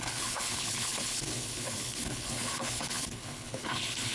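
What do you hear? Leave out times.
Beef and cauliflower sizzling as they stir-fry in oil in a nonstick frying pan.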